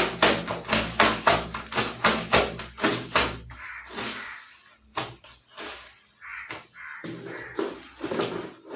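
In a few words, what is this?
hand-washing clothes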